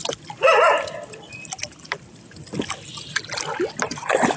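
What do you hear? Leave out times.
Wet trammel net being paid out over the side of a small boat: water trickling and splashing off the mesh, with scattered clicks and knocks against the boat.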